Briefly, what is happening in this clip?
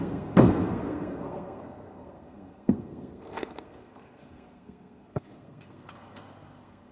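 Glass oil bottles and their boxes being handled on a wooden table.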